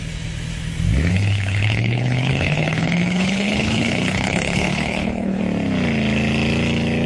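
Jaguar XK8 V8 engine accelerating hard through the gears, heard from the open cockpit with the roof down. The engine note rises steadily and loudly from about a second in, dips once around five seconds in at an upshift, climbs again and then holds steady at cruising speed, with wind and road noise behind it.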